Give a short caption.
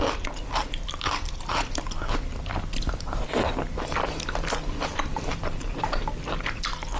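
Close-up eating sounds: a person slurping pho rice noodles and chewing, with many wet clicks and smacks.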